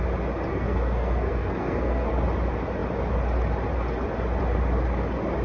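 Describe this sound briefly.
Car driving along a highway, heard from inside the cabin: a steady low rumble of engine and tyre noise on the road.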